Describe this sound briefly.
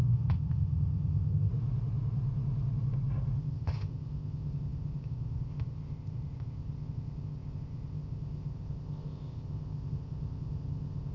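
Joetsu Shinkansen train running at speed, heard from inside the passenger cabin: a steady, loud low rumble.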